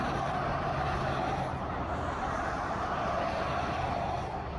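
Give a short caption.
Interstate traffic of cars, pickups and tractor-trailers driving past: a steady rush of tyre and engine noise with a low engine hum underneath.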